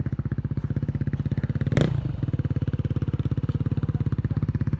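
Enduro motorcycle engine idling close by with a fast, even beat. A single sharp knock sounds about two seconds in.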